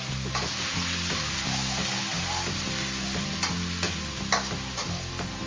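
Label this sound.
frying onions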